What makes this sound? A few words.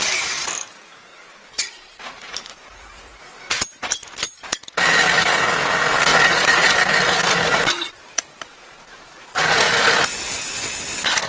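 power tools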